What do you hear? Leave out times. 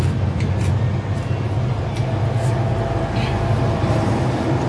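A steady low mechanical hum, with faint scattered clicks from eating by hand off a plate.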